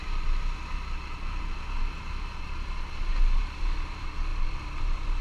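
Motor scooter's engine running steadily while riding, with wind buffeting the microphone in a fluctuating low rumble.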